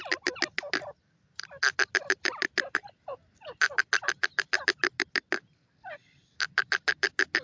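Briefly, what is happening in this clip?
Francolin (teetar) calling.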